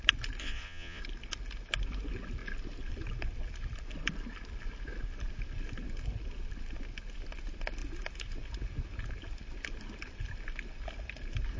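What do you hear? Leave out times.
Underwater sound over a shallow coral reef: a low rumble of water moving around the camera, with faint clicks and crackles scattered throughout.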